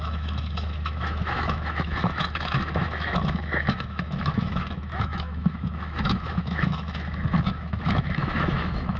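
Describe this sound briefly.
Plate armour knocking and scraping in a close grapple, with many short metallic knocks over a steady low rumble of cloth rubbing against the microphone.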